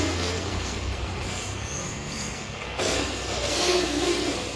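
Homemade remote-control model truck driving across a tiled floor, its motor and drivetrain running with a steady low hum and two louder surges as it accelerates.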